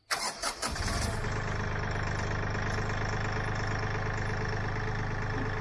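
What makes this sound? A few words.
tractor engine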